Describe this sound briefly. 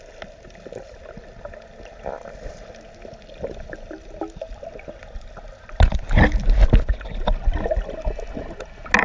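Muffled underwater water noise heard through a camera's waterproof housing: sloshing and gurgling over a faint steady hum, with scattered clicks.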